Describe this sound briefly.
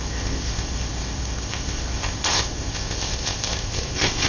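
Light, sharp clicks and taps of a paperboard iPhone box handled with cotton gloves as its paper pull tab is worked and the inner box eased out of the sleeve. The clicks are spaced over near silence.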